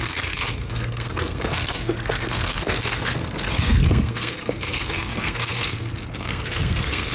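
Clear plastic shrink wrap crinkling and tearing as it is pulled off a cardboard box by hand, with irregular crackles throughout. A low knock about three and a half seconds in as the box is moved on the desk.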